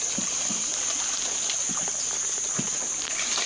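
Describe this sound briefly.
Steady high-pitched insect drone of the swamp forest.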